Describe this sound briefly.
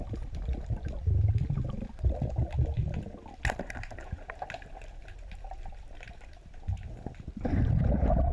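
Underwater sound picked up by a GoPro in its housing during a freedive through kelp: low rushing water noise and muffled thumps from the diver's movement.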